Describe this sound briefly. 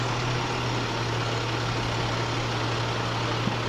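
A rear-loading garbage truck's diesel engine runs steadily at a low speed.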